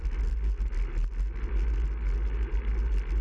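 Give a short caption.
Wind buffeting the microphone of a handlebar-mounted camera on a moving road bike, over the steady hum of the tyres on asphalt. The noise is loud and even, with no break.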